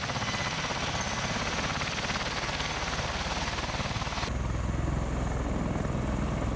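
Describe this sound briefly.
V-22 Osprey tiltrotor running with its rotors turning in helicopter mode: steady rotor and turboshaft engine noise with a high turbine whine.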